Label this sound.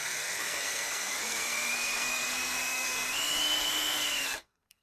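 drill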